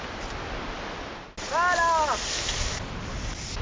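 Steady outdoor wind noise on the microphone, cut off abruptly about one and a half seconds in, followed at about two seconds by a single short high-pitched cry that rises and falls.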